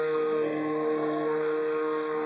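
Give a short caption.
Old Craftsman pressure washer's engine running steadily, with the hiss of water spray from a Briggs & Stratton rotating surface cleaner working across wet concrete.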